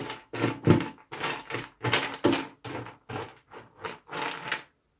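Cat scratching and digging in cat litter, about ten quick rough strokes over four seconds.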